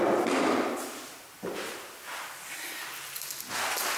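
Children hopping between gym step boxes, balance boards and foam pads, with two soft landings close together near the start and fainter shuffling steps after.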